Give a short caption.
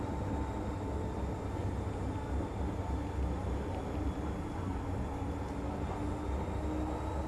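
MTR Metro-Cammell M-Train electric multiple unit running at speed between stations, heard from inside the carriage: a steady low rumble of wheels on rail with an even motor hum and a faint high whine.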